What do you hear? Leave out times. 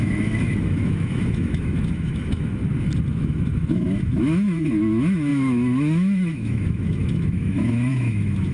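Kawasaki KX two-stroke motocross bike engine revving up and falling back again and again as it is ridden hard through the gears, heard from a helmet camera with wind noise.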